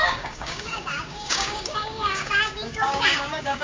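Children's voices in the background, indistinct high-pitched calling and chatter as they play.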